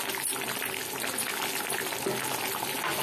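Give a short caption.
Rice, mushroom and spiced water for biryani boiling hard in a pan on full gas flame: steady bubbling and popping, with a spatula stirring through it and a few louder clicks.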